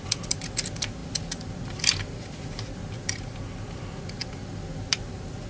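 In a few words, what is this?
LEGO bricks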